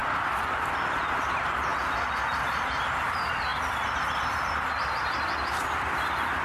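Steady outdoor background hiss with small birds chirping faintly in short repeated trills.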